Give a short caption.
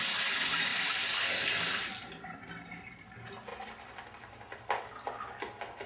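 Bathroom sink tap running, water splashing into the basin.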